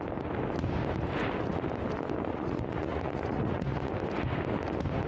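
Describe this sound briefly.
Aerial fireworks display: a dense, unbroken barrage of shell bursts, with many sharp bangs and crackles overlapping throughout.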